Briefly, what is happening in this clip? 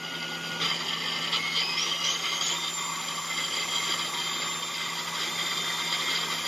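Okuma LB4000 CNC lathe running under power with a steady low hum.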